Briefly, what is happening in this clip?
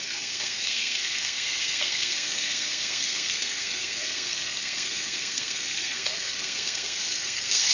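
Gar fish balls sizzling steadily as they fry in oil in a large pan.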